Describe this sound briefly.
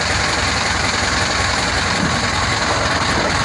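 Diesel tractor engine driving a tractor-mounted hydraulic crane, running steadily.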